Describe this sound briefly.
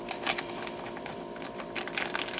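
Clear plastic vacuum-pack sleeve crinkling and crackling in the hands as a small steak is pulled out of it, in irregular short crackles.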